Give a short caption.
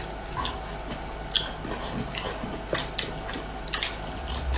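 Close-up eating sounds: chewing and wet mouth clicks as soft braised pork belly and rice are eaten, in an irregular stream of short clicks and smacks.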